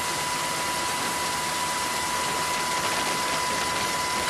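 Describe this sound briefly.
A steady rushing noise with a steady high tone over it.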